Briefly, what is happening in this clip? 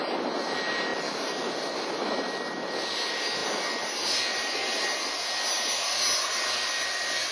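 Boeing 757-200's Rolls-Royce RB211 turbofan engines running as the airliner moves along the runway.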